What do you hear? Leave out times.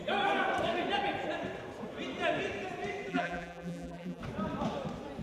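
Futsal ball being kicked and bouncing on a hard sports-hall floor.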